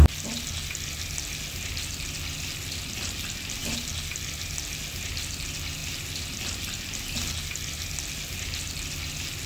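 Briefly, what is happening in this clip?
Chicken pieces frying gently in butter in a long-handled iron frying pan over hearth coals: a faint, steady sizzle with an occasional small pop.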